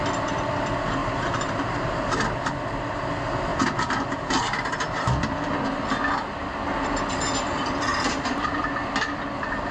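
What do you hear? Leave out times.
Steady industrial machinery hum with a low held tone.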